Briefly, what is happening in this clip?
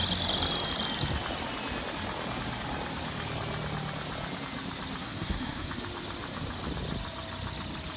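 Schweizer 333 helicopter's turbine engine whining steadily at idle during cool-down.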